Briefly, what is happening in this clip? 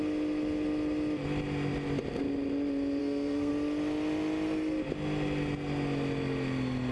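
Triumph Tiger 800's inline three-cylinder engine through a Leo Vince aftermarket exhaust, running hard under way. Its note rises and falls through the bends and is broken by a few short gaps at gear changes.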